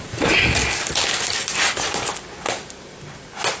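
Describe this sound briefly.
Metal nail-stamping plates being handled and slid back into their plastic holders: a run of small clicks, taps and crinkling rustles.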